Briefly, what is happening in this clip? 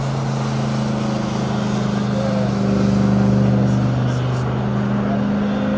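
Race car engines.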